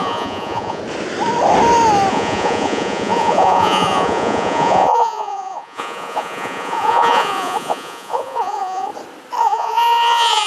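Infant crying in repeated short wails over the wash of surf. The surf noise drops away about five seconds in, and a longer cry near the end cuts off abruptly.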